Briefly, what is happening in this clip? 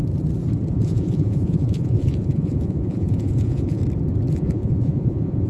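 Steady low roar of a Boeing 747's cabin in flight, engines and airflow.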